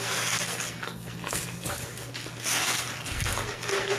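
Close-miked chewing of a bite of sub sandwich: soft, irregular wet mouth clicks and crunches, with a low soft thump about three seconds in.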